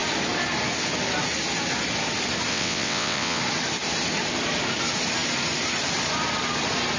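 Industrial flatlock sewing machine running steadily as it stitches elastic onto a waistband, a constant whirring mixed with the steady machine noise of a garment factory floor.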